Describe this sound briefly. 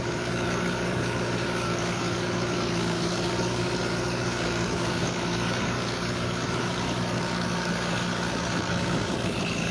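Fiat 640 tractor's four-cylinder diesel engine running hard and steady under heavy load while dragging chained logs through deep mud.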